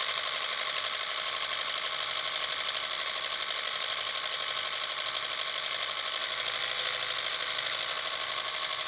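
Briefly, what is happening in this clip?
Film projector running: a steady, rapid mechanical clatter from its film transport that does not change as the shots change.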